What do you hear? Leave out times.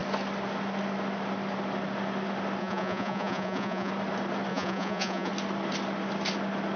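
Volvo B10BLE bus's engine cooling fan hoovering.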